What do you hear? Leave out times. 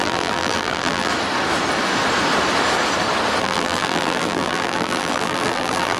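Freight wagons rolling past at speed.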